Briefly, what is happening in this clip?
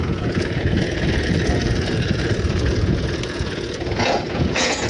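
Mahindra 575 DI tractor's four-cylinder diesel engine running steadily under load while pulling a tine cultivator through dry soil, with a few sharp knocks along the way.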